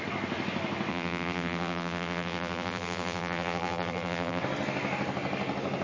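A motor running steadily with a fast, even throb.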